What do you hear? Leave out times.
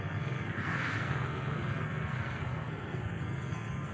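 Steady low outdoor rumble.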